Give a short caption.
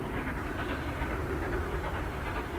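Distant SECR C class 0-6-0 steam locomotive hauling a train up a climbing grade, its exhaust chuffing steadily under load.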